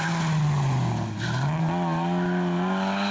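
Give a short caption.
Lada 2104 rally car's four-cylinder engine revving hard as it approaches, passes close and pulls away.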